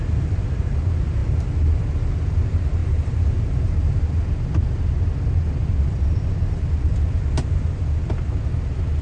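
Steady low rumble of a car's engine and tyres on a wet road, heard from inside the cabin, with an even light hiss over it and three faint clicks in the second half.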